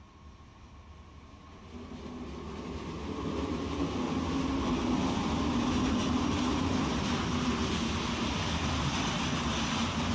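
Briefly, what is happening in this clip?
Freight train passing close by.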